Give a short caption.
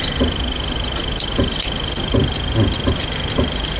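A nut and a small metal bracket strip being handled and fitted together by hand.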